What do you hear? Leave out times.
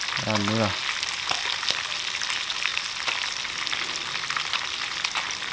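Whole fish deep-frying in hot oil in a pan: a steady sizzle full of small crackles, starting suddenly just after the opening moment.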